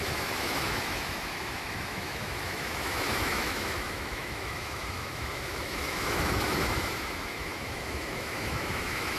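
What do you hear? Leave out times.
Small lake waves breaking and washing up onto a sandy, pebbly shore.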